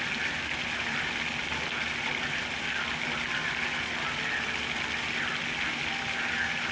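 Torrential hurricane rain pouring down steadily onto a flooded street and yard: a dense, even hiss that neither builds nor stops.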